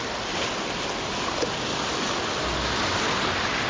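Shallow surf washing over a rocky reef flat and around a concrete wall, with a steady rush of water that swells a little in the second half.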